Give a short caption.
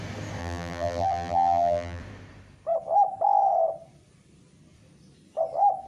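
Spotted dove cooing.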